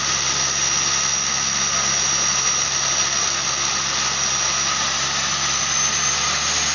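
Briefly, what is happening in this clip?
Pilatus PC-6 Turbo Porter's turboprop engine running at ground idle with the propeller turning: a steady low drone under a high turbine whine.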